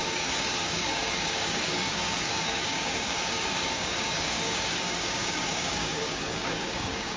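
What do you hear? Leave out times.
Steam locomotive standing and hissing steam steadily and loudly.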